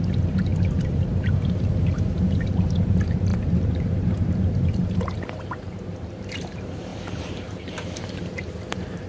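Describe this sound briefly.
Water splashing and trickling against a rocky shore as spawning Pacific herring churn in the shallows.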